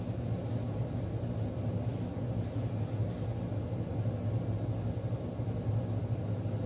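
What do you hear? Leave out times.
Steady low hum over a constant noisy hiss, unchanging throughout, like a fan or other running appliance in the room.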